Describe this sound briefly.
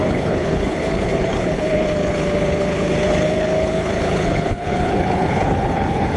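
Go-kart engine running at speed, its pitch rising and falling repeatedly as it accelerates and slows, over a constant loud rushing noise.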